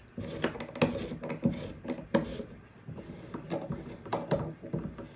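Steel T-handle screw clamps being loosened on a wooden press, with irregular clicks, knocks and rubbing from the turning screws and handles.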